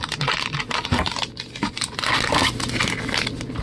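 Crinkling and tearing of a foil trading-card pack wrapper as a 2020 Donruss Baseball pack is taken from the box and opened: irregular crackles, with the loudest, densest burst a little over two seconds in.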